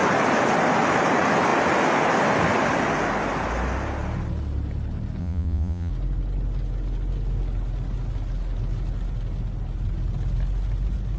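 Loud rushing floodwater that cuts off about four seconds in. It gives way to a quieter, steady low rumble.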